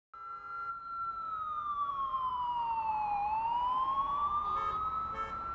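A siren wailing after a moment of silence: its pitch falls slowly for about three seconds, then climbs back up.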